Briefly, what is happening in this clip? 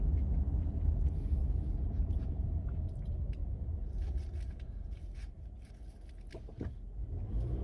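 Car engine and tyre noise from inside the cabin while driving.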